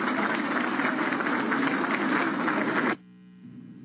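Crowd applauding in a large hall, a dense steady clatter of many hands, cut off abruptly a little after three seconds in.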